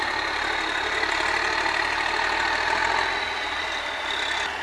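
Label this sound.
truck engine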